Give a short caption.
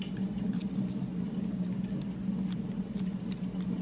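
A steady low droning hum from a background ambient-noise track, unchanging throughout, with scattered small metallic clicks and taps of the pen's chrome parts being handled.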